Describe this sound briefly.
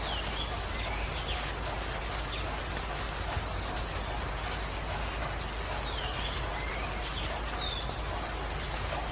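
Steady rain falling while birds call over it.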